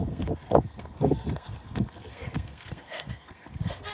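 Footsteps of a person running on a tarmac path, a thump about every half second, with voices among them.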